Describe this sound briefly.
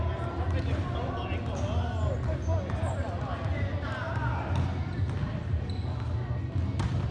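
Indoor gym ambience during a volleyball game: several players' voices talking and calling in a reverberant hall, with scattered ball thumps on the hard floor.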